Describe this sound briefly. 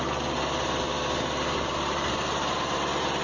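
Diesel engine of a Kubota B7000 compact tractor (Zen-Noh badged) running steadily.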